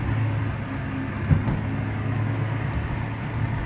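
Steady low drone of a car's engine and tyres on the road, heard inside the cabin through a dashcam microphone, with one short thump about one and a half seconds in.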